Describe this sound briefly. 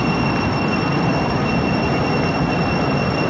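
Steady outdoor background noise with a low hum and a constant high-pitched tone.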